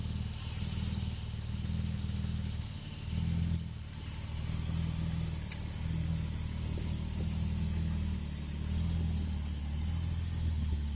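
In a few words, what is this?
car engine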